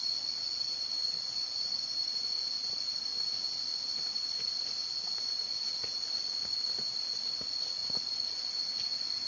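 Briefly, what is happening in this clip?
Steady, high-pitched drone of insects calling in chorus, holding one pitch without a break.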